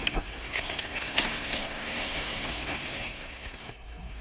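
Insects droning steadily at a high pitch, with a few light clicks and rustles in the first two seconds.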